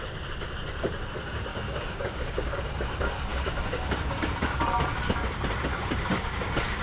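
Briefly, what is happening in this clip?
JNR Class D51 steam locomotive hauling its train toward the listener, growing steadily louder, with the clatter of wheels over the rails.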